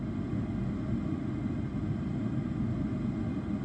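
Steady low background rumble with a faint hiss, unchanging and without any distinct knock or click.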